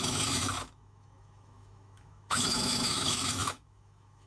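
Toyan Howin V8 model engine being cranked over by its starter in two bursts of about a second each, both cut off abruptly, without the engine catching.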